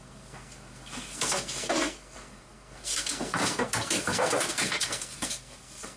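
Young carrion crow giving harsh, rough calls: a short burst about a second in, then a longer run of calls from about three seconds to near the end. Rustling of clothing against the camera mixes in.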